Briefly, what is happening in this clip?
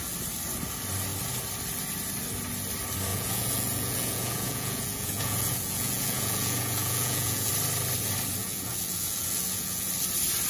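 Hydraulic excavator mulcher shredding grass and reeds, driven by a 14-tonne wheeled excavator's diesel engine.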